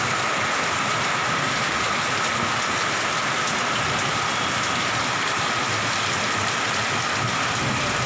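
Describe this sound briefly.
Heavy rain pouring steadily onto a wet street, a dense even hiss.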